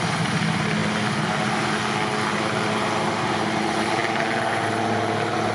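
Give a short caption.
Eurocopter AS532 Cougar military helicopter running at close range: steady rotor noise with a thin, high turbine whine above it from its twin turboshaft engines, at low hover, on lift-off and flying past.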